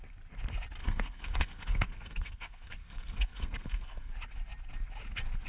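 Mountain bike clattering down a rough, rocky dirt trail at speed: a quick, irregular run of knocks and rattles from the bike over the bumps, over a steady low rumble of wind on the camera microphone.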